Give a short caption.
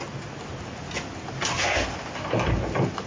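Handling noises at a steel bench vise: a sheet of card rustling and a small metal part knocking against the vise jaws, in a few short bursts.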